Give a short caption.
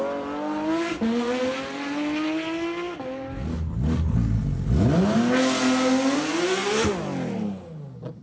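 Porsche 992 GT3 RS naturally aspirated flat-six through a full aftermarket RSR exhaust, accelerating hard with the revs climbing and dropping at each upshift.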